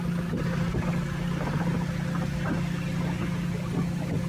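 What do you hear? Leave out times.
Small boat motor running steadily at trolling speed, a constant low hum, with scattered light ticks throughout.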